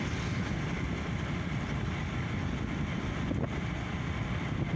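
Steady low rumble of wind buffeting the microphone, mixed with vehicle engine and road noise, recorded from a moving vehicle.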